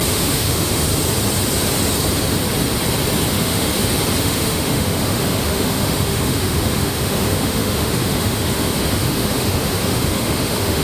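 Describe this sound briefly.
Steady rushing air noise of a car-body paint booth, mostly low and even.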